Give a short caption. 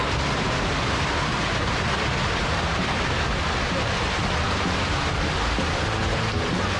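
A truckload of mullet sliding and pouring out of a tipped truck bed onto wet concrete, with water splashing: a steady, dense wet rushing like heavy rain.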